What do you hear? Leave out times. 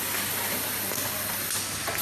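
Automatic lockstitch hemming machine running: a steady machine hum.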